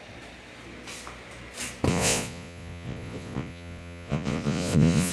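Plastic food containers being handled and set into a freezer compartment: a brief rustle about two seconds in, then a few dull knocks of plastic against the shelf and frozen ice packs near the end.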